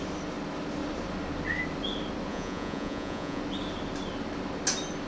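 Steady low hum of a small room, with a few short high chirps around the middle and one sharp click about four and a half seconds in.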